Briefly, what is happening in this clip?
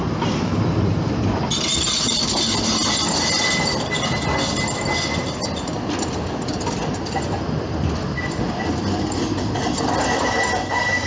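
Tram running on steel rails: rumble and hiss, with the wheels squealing on the rails in a thin high tone that comes and goes.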